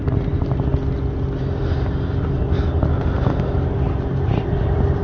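Boat's outboard motor idling, a steady low hum with a constant pitch.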